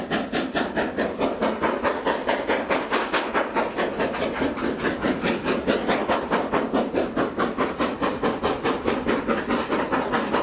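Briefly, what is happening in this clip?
GWR Manor class 4-6-0 steam locomotive 7827 Lydham Manor working a train, its exhaust beating fast and evenly from the chimney.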